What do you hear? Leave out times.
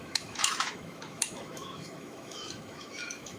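Metal hand tools handled against a motorcycle engine's cylinder head.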